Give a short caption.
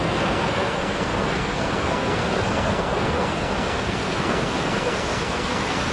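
Small waterfall and cascade rushing down a rocky, moss-covered channel into a pool: a loud, steady rush of water.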